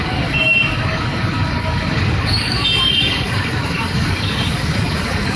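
Road traffic on a wet street: a steady rumble of vehicles passing, with short high tones just under a second in and again around the middle.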